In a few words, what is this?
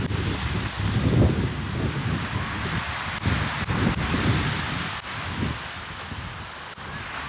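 surf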